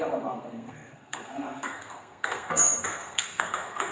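Table tennis rally: a ping-pong ball clicking sharply off the paddles and the table, about two hits a second from about a second in.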